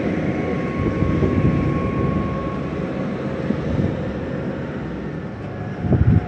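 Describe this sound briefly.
Steady low rumble of vehicle noise.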